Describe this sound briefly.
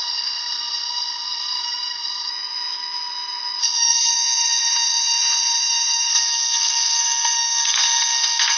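Cicadas droning steadily in a high, buzzing tone.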